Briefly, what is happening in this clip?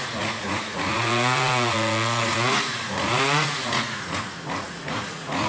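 Two-stroke chainsaw running and cutting up a felled tree, its engine pitch rising and falling over and over as the throttle is opened and eased between cuts through branches and trunk.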